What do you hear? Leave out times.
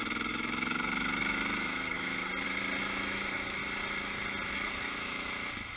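Dual-sport motorcycle engine running while being ridden.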